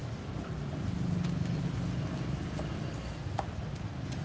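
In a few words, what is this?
cleaver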